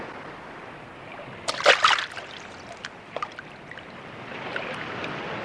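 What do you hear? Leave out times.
Water sloshing as a man wades chest-deep through a flooded stone passage, over a steady wash of moving water.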